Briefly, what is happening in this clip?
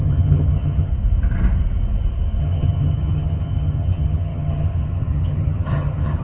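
Steady low harbour rumble from a large container ship and port machinery in the distance.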